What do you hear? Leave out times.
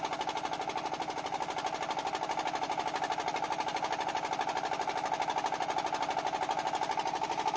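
Small engine running steadily at constant speed, a fast, even rattle with no breaks or changes.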